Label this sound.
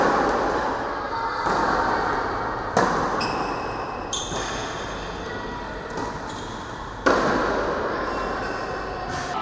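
tennis ball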